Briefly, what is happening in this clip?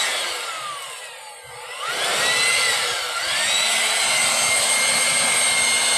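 Corded electric handheld leaf blower running with a steady whine.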